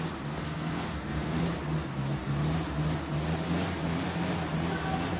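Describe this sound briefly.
Off-road 4x4's engine working under load on a steep muddy climb.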